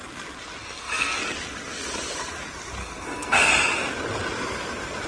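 Skis sliding and scraping over a groomed snow piste, with wind rushing over the microphone. The scrape swells about half a second in and again, louder, a little past halfway, as the edges bite into the snow.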